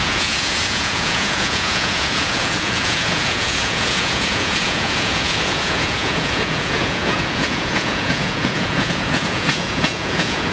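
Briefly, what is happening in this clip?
Freight cars of a long manifest train rolling past: a steady rumble of steel wheels with a rapid clickety-clack over the rail joints.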